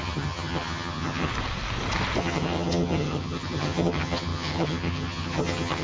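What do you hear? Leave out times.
Wind buffeting an action camera's microphone on a moving mountain bike, over a steady rumble of tyres rolling on dirt singletrack, with frequent short knocks and rattles as the bike goes over bumps.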